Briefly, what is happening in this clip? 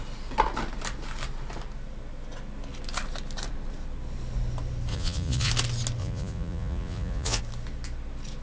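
Wrapper of a Bowman Chrome baseball card pack being torn open and crinkled by hand.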